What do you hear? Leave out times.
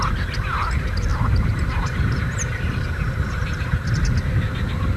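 Outdoor animal calls over a steady low rumble.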